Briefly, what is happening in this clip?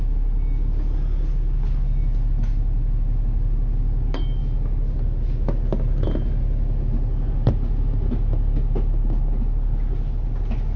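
Bus running with a steady low engine hum, with scattered clinks and rattles and a couple of short high beeps.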